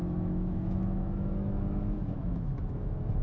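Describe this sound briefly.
In-cabin sound of a Toyota Corolla's 1.6 Valvematic four-cylinder petrol engine and tyre rumble while driving.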